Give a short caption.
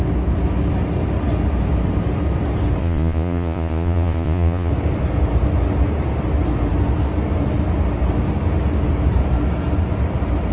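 Hong Kong MTR M-Train running, heard from inside the car: a steady low rumble of wheels on track.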